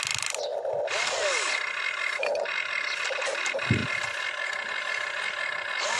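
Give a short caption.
Electric motors of a radio-controlled model excavator whining as the boom, arm and bucket move, rising and falling in pitch.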